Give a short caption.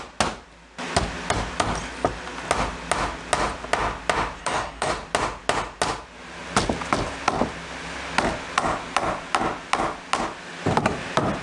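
Claw hammer nailing into a wooden wall stud while mounting a new electrical box and its cable.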